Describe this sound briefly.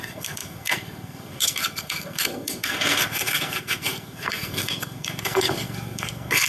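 Hand tools working a wooden crossbow part: irregular scraping and rubbing strokes, broken by many sharp clicks and knocks.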